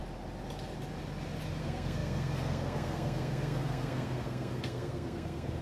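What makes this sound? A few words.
engine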